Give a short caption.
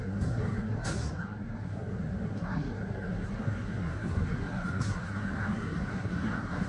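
Electric train running along the track, heard from the front of the train.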